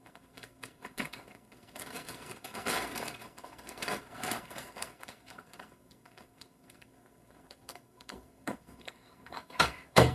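Off-camera handling noise: a run of sharp clicks and crinkling rustles, with a loud knock about ten seconds in.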